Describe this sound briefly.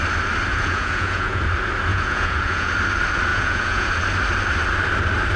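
Wind buffeting the camera microphone while riding a motor scooter at speed, over the steady drone of the scooter's engine.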